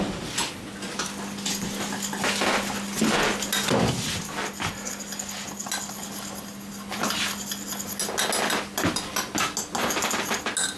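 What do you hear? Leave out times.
Clinks and knocks of a mug and other crockery and utensils being handled on a stainless-steel kitchen counter, with three louder knocks.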